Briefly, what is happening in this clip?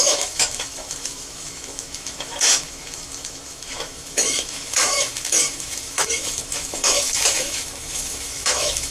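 Drumstick pieces and potato wedges frying in hot oil in a metal kadai, with a steady faint sizzle. A metal spatula stirs them, clinking and scraping against the pan at irregular intervals.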